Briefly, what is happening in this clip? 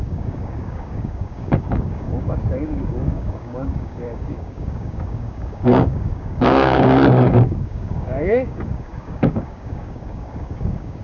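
Steady wind and water noise aboard a small sailboat while gear is handled in the cockpit, with a few short knocks and brief vocal sounds.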